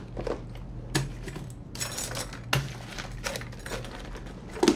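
Rummaging through a small metal-framed handbag: things rustle and small hard objects clink and rattle, with scattered sharp clicks. The loudest click comes near the end.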